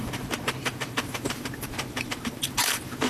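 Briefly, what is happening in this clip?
A person chewing raw jalapeño and serrano peppers.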